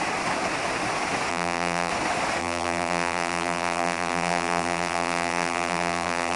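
Steady rush of water running over the rocks of a shallow artificial stream.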